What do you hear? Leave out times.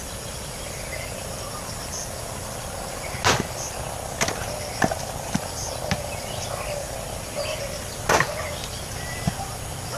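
Axe splitting firewood logs.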